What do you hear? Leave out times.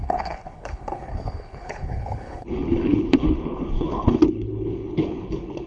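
Skateboard wheels rolling on concrete, broken by many sharp clacks of the board popping and landing as tricks are done on ledges and banks.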